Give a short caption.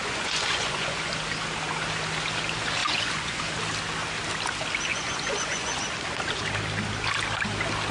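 Shallow water trickling and burbling over gravel and stones in a narrow channel, with scattered small splashes and clicks. A faint steady low hum sits underneath.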